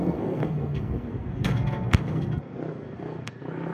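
Road traffic running steadily, with a few sharp knocks scattered through.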